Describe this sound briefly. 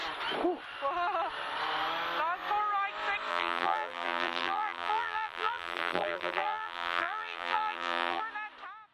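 Rally car engine heard from inside the cockpit, revving hard at full throttle along a stage. The pitch climbs and drops again and again as the driver changes gear.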